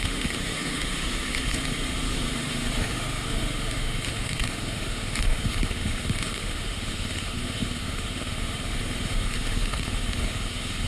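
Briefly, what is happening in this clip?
Dirt bike engine running under the rider, with the bike rattling and knocking over a rough cobbled road.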